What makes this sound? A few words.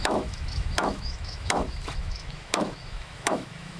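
machete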